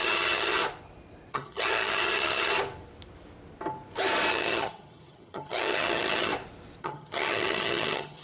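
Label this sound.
power drill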